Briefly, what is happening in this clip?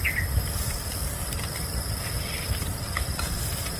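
A metal ladle lifting tamarind pods from water in an aluminium pot, with a few light clinks of metal against the pot and the bowl, over a steady low rumble.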